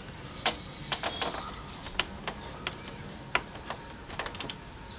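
Scattered sharp clicks and light knocks of a Yamaha R6's plastic fairing panels and their fasteners being fitted back on, about a dozen at uneven spacing.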